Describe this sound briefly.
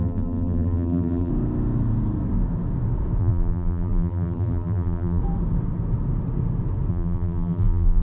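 Toyota Camry hybrid's 2.5-litre four-cylinder engine cutting in as the car pulls away: two clicks.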